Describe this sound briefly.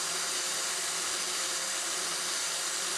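Electric drill running steadily, its bit boring the threads out of the slide-pin hole in a rear brake caliper to leave the hole smooth.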